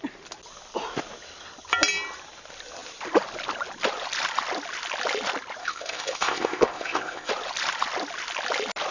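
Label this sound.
water splashing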